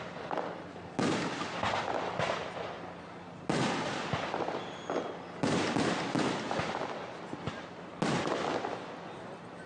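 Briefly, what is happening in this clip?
Aerial fireworks shells bursting: about a dozen sharp bangs at uneven intervals, some in quick clusters, each trailing off in an echo.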